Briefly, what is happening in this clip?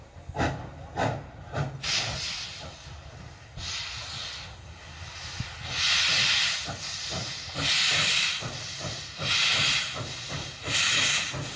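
Soviet class L (Л-5248) steam locomotive pulling away.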